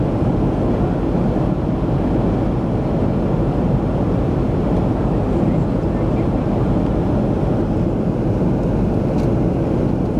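Steady, loud rumble of a jet airliner's engines and rushing airflow, heard from inside the passenger cabin in flight.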